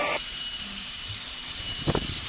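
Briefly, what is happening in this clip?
Mini vacuum cleaner running with a steady high whine and rushing hiss as it sucks crumbs off a carpet.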